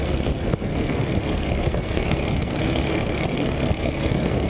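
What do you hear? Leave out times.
Racing kart engine running continuously at race pace, heard onboard from just behind the driver, loud and steady, with its note shifting as the kart goes through the corners.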